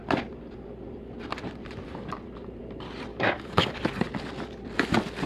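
Cardboard box being handled and opened, with plastic wrapping crinkling as the packed parts are pulled out: irregular rustles and light knocks, the busiest stretches about three and a half seconds in and near the end.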